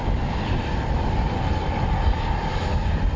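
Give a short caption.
Strong wind buffeting the microphone.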